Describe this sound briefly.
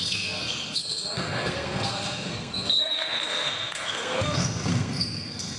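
Sounds of a live indoor basketball game: the ball bouncing on the gym floor, sneakers squeaking on the hardwood, and players calling out, all echoing in a large gym.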